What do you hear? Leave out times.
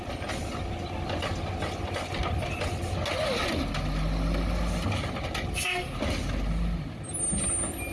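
Old Peterbilt 310 garbage truck with an Amrep automated side-loader: its diesel engine revs up and down as the arm lifts and dumps carts, with about six sharp bangs as the carts are emptied and a couple of short air brake hisses.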